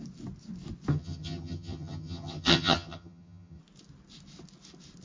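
Knife sawing back and forth through a tough steak, about four quick strokes a second, loudest about two and a half seconds in, then fainter strokes.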